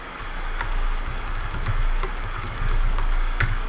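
Typing on a computer keyboard: an irregular run of quick keystrokes deleting and retyping a short text entry, over a low steady hum.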